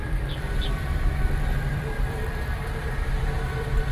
Yancheng, Kaohsiung - Traditional temple festivals
Traditional temple festivals, Firework, Local traditional performing groups, Sony PCM D50 + Soundman OKM II
高雄市 (Kaohsiung City), 中華民國, April 2013